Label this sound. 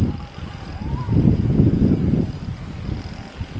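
wind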